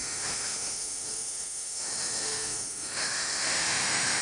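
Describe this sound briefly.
Mountain waterfall pouring down a rock face into a pool: a steady rushing hiss of falling water.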